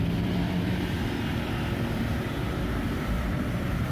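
Steady low engine drone with a constant hum and no sudden changes.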